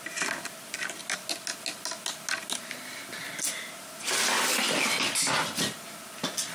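A quick, irregular series of small taps and clicks, then loud rustling of tissue paper from about halfway in, which stops and starts again near the end.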